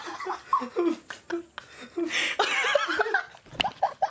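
A man laughing hard in uncontrolled fits and gasps, breaking the take. A sharp knock sounds near the end.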